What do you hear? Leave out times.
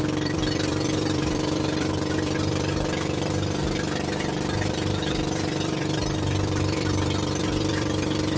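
Fishing boat's engine running steadily at an even speed, a constant engine hum.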